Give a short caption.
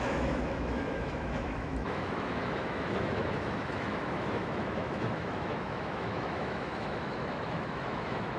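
Airbus A321neo jet engines on final approach: a steady jet roar across several cut-together shots.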